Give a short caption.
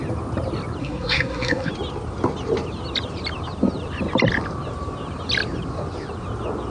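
A large flock of white chickens clucking and calling in a shed, many short overlapping calls throughout over a low steady background hum.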